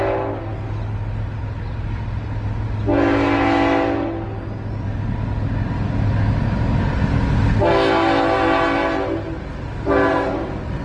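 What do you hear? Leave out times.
Air horn of an approaching CSX ET44AH freight locomotive sounding for the crossing.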